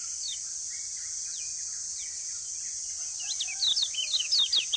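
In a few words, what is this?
white-eye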